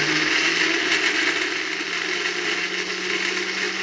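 Countertop electric blender running at full speed, blending cucumber, mint and lemon with water and ice. The motor spins up in the first moment, then gives a steady loud whir.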